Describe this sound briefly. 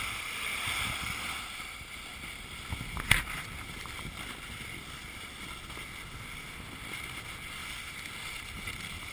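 Snowboard sliding and carving down packed, groomed snow.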